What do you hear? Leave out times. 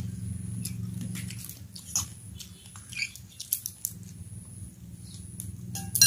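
Cooked prawn shells being peeled apart by hand: scattered small crackles and clicks.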